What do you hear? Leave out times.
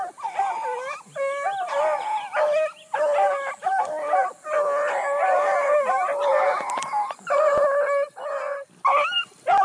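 Pack of bluetick hounds baying as they run a rabbit's track, several voices overlapping in drawn-out bawls.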